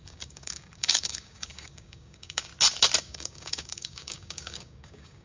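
Card and packaging rustling and crinkling as a photo card set is taken out of its box and handled, with louder crinkles about one second and three seconds in.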